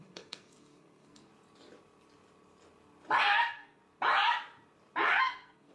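A person's voice imitating a chicken: three loud, short squawking calls about a second apart, starting about three seconds in. Before them there are only a few faint clicks.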